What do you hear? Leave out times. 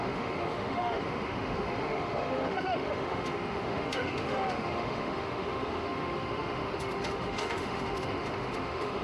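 Steady hum of idling vehicles under faint, indistinct voices, with a few sharp clicks.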